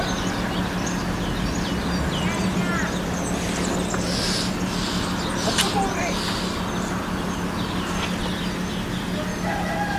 montelparo, paesaggi umani, 2 maggio 2008, 11.19
Montelparo Province of Fermo, Italy